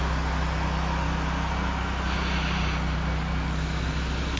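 Engine of a trailer-mounted pressure washer running steadily, with a sharp click near the end.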